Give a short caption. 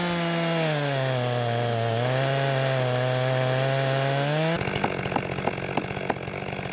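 Stihl MS 462 two-stroke chainsaw on an Alaskan chainsaw mill cutting a maple log, its engine pitch sinking early on as it settles under load in the cut.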